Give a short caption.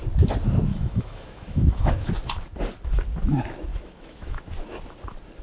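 A trail runner's footsteps on rough, lumpy grass and earth, coming as irregular thumps and rustles, with heavy breathing.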